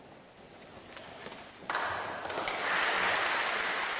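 Audience applause that breaks out suddenly about two seconds in and swells, after a choir has finished singing.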